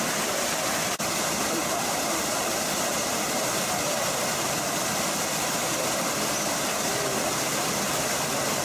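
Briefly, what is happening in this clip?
Waterfall: a steady rush of falling water.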